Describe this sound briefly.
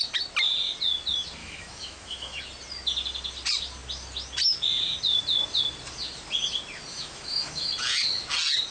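Javan myna (jalak kebo) calling.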